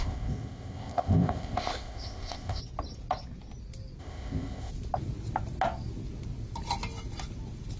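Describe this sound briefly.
Scattered sharp clinks and taps of metal utensils on aluminium idli plates.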